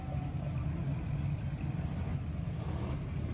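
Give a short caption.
Classic American cars driving slowly past in a line, their engines and exhausts giving a steady low rumble.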